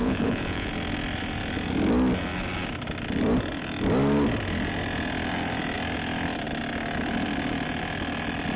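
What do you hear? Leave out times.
Dirt bike engine running on a trail, its pitch swinging up and down as the throttle is worked.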